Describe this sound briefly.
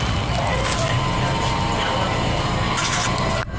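Small grocery store ambience: the steady hum of refrigerated open display cases, with background voices and a few clicks and knocks.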